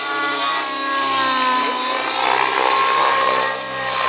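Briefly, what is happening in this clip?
Rave 90 radio-controlled helicopter flying overhead: its glow-fuel engine and rotor run with a pitch that wavers up and down, and the sound swells and fades as it manoeuvres.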